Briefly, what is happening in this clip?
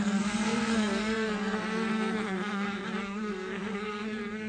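Several 65cc two-stroke motocross bikes racing past, their engines revving up and dropping as the riders work the throttle and shift gears.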